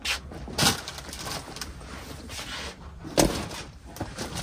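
Handbags being handled: three short rustles or knocks, the loudest about a second in and another near three and a half seconds, over faint low background noise.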